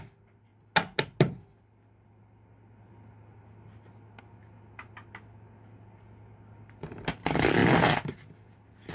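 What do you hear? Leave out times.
A deck of tarot cards shuffled by hand in several short bouts of rustling, with pauses between them broken by scattered clicks and taps of the cards. A faint steady low hum runs underneath.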